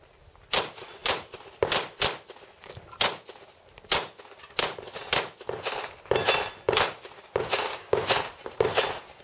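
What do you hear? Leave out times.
Handgun shots fired in rapid pairs and short strings, dozens of sharp cracks with brief pauses between groups as the shooter moves between targets.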